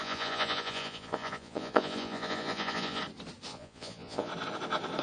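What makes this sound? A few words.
pencil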